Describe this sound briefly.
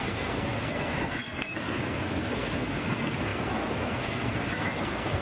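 CSX intermodal train's flatcars, loaded with highway trailers, rolling past at speed: a steady, loud rumble and clatter of wheels on rail, with a faint high wheel squeal at times.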